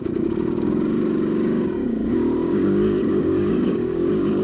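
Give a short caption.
KTM two-stroke dirt bike engine running under load on the trail, revving up and down with the throttle.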